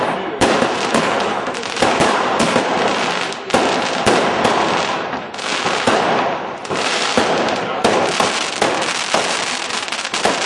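Fireworks going off: a rapid, irregular series of sharp bangs, roughly two a second, from aerial bursts, over a continuous noisy background of further explosions.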